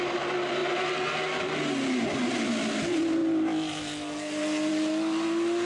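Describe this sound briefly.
Porsche 991.2 GT3 Cup's 4.0-litre naturally aspirated flat-six racing engine revving hard. Its pitch climbs and drops over and over as the car accelerates and shifts gear.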